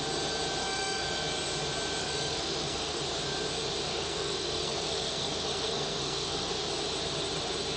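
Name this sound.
table saw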